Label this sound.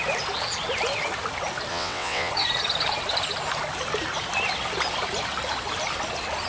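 stream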